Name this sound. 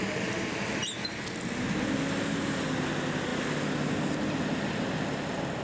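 fire engine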